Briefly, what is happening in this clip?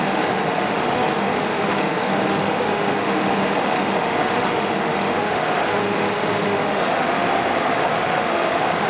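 Bull HD 60 Smart backhoe loader's engine running steadily as the backhoe arm digs.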